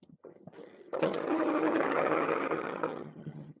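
Pull-down projector screen rolling up onto its spring roller: a steady mechanical whir that starts about a second in, runs for about two seconds and fades out near the end.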